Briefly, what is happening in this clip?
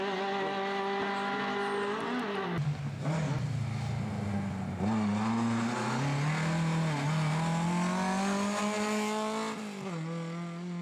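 Lada 2107 rally car's four-cylinder engine run hard at high revs.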